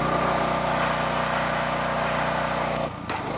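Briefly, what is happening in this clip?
Pressure washer running steadily with the hiss of its high-pressure spray jet blasting a transmission case.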